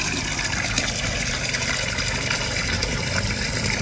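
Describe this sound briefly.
Small garden waterfall: a steady stream of water pouring from a rock spout and splashing into a shallow stone-lined pool.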